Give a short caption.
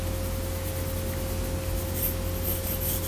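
Pencil sketching on sketchbook paper.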